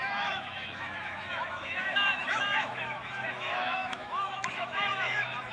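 Several voices calling out and talking over one another, none in clear words, with a faint low hum underneath.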